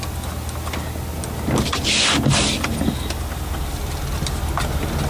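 Pickup truck engine idling, heard from inside the cab as a steady low hum. About one and a half seconds in there is a brief hiss with a sharp click.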